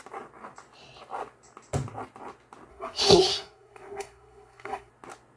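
Plastic stylus scratching and clicking against a toy magnetic drawing board as a picture is drawn: a scatter of short, light scrapes and ticks.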